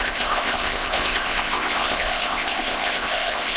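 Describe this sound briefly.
Steady rushing of flowing water, like a stream, with little low rumble.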